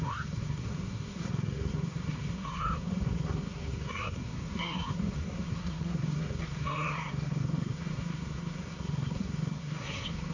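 Siamese mother cat purring faintly and steadily, with a young kitten giving about seven short, high-pitched mews spread through the stretch.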